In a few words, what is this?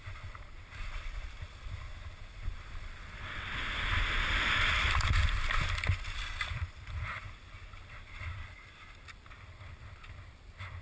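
skis on snow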